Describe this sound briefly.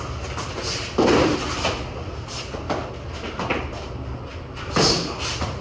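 Boxing gloves landing punches during sparring: about six hard thuds spread irregularly.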